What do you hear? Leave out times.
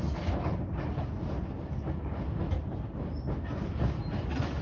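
Passenger train car rolling along the track: a steady rumble of wheels on rail with scattered clacks.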